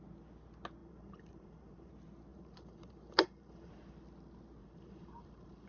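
Man drinking mixed orange soda from a plastic bottle: mostly quiet sipping, with a soft click about half a second in and one sharp, loud click about three seconds in, over a low steady room hum.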